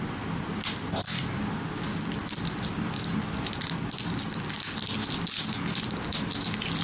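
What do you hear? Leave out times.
Plastic packaging crinkling and clicking as the pump top of a body-lotion bottle is unwrapped and worked free by hand. It comes as a run of irregular sharp clicks and rustles.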